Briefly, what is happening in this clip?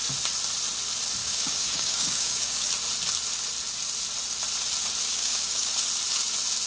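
A seasoned pot roast searing in a hot cast iron skillet: a steady sizzle, with a faint pop now and then.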